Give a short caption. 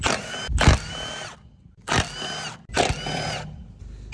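Cordless impact wrench hammering in many short bursts while undoing driveshaft flange and underbody bolts on a Toyota Hilux.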